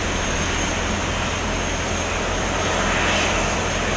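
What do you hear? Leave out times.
Jet airliner running steadily.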